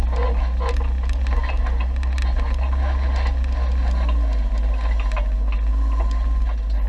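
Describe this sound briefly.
An off-road vehicle crawling down a rocky dirt trail: a steady low rumble, with scattered clicks and knocks from gravel and rocks under the tyres.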